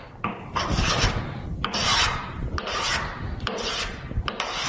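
Wooden-bodied hand plane taking repeated strokes along a board, about one stroke a second. Each stroke is a short rasping hiss of the blade slicing off a shaving, starting with a sharp click as the plane meets the wood.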